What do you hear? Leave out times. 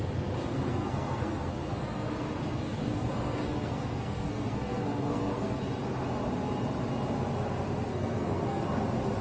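Construction-site diesel machinery, such as tracked excavators, running steadily: a continuous low engine rumble with no clear changes.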